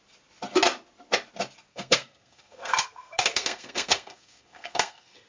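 Aluminium military mess tin and stove parts being handled, knocking and clinking against each other in a string of separate sharp metal knocks with short ringing.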